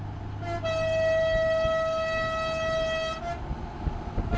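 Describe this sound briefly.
Truck air horn sounding two long, steady single-note blasts.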